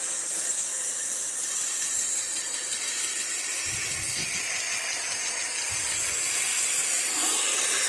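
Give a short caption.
Garden-hose spray wand hissing steadily as it jets water onto the condenser coil fins, rinsing the dirt out.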